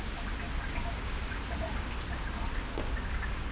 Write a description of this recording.
under the awning of the bar, rainwater runs off into a drain gully, the city, the country & me: june 1, 2012, 99 facets of rain